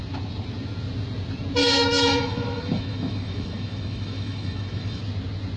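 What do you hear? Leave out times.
Steady running rumble of an Indian passenger train heard from inside a coach.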